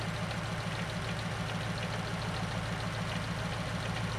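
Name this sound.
car engine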